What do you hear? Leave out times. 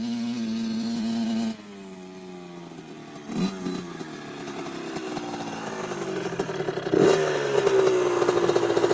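Kawasaki KX80 two-stroke motocross bike engine revving up and down while riding, getting louder as it comes close.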